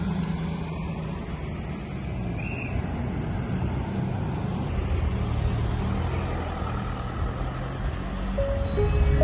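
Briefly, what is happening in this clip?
Road traffic on a highway: cars passing with a steady low engine and tyre rumble.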